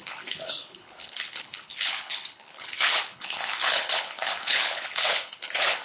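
Wrapping paper being crinkled and torn off a small gift by hand: light rustling at first, then a run of short tearing rips through the second half, the loudest near the end.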